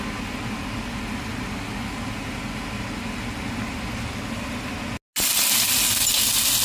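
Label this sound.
frying chicken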